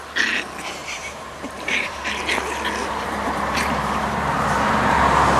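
Miniature pinscher puppies play-fighting, giving short, squeaky yips and squeals. A steady hum and rushing noise grow louder through the second half.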